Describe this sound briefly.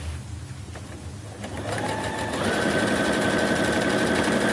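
Janome Symphony computerized sewing machine top-stitching a shirt yoke seam.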